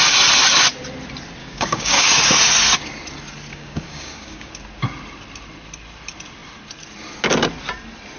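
Aerosol brake-cleaner spray can hissing in two bursts of about a second each, the second starting about one and a half seconds in, sprayed to clean off leftover grime. A brief rustle follows near the end.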